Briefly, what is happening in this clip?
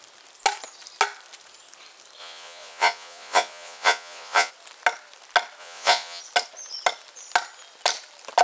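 Hand-forged T-shaped axe, wrought-iron body with a steel bit, hewing down the edge of an upright cleft ash plank.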